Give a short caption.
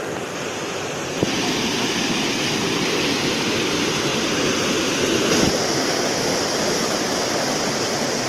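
Steady rush of a mountain stream and waterfall pouring over rocks.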